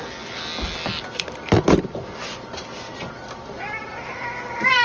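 A long-haired cat meowing while held down on an exam table: one meow trails off at the start and a longer, wavering meow begins about four seconds in. About two seconds in come a few sharp knocks, the loudest sounds.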